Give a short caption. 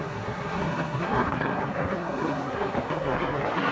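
Wind buffeting the microphone while moving along the road: a steady, rough rumble with no break.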